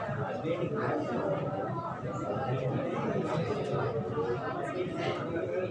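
Indistinct talking, with several voices overlapping like classroom chatter.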